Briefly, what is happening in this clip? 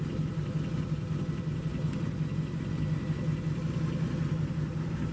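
Mildly built Chevrolet 283 small-block V8 idling steadily.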